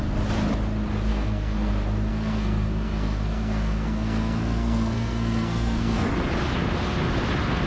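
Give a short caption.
Boat engine running steadily under way, with wind on the microphone, heard in several short clips cut together.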